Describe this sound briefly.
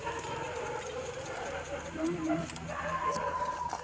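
Macaques calling softly.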